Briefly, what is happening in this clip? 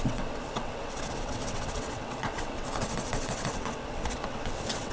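Scattered light clicks, taps and scratchy rustling from hands handling a small plastic tub of fine glitter powder and flakes.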